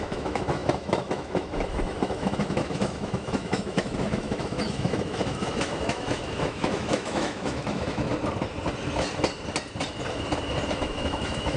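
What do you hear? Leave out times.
R160 subway train running along the track, heard from the open end door between cars: a steady loud rumble of wheels on rail, dense with rapid clicking over the rail joints and rattling of the car-end gear.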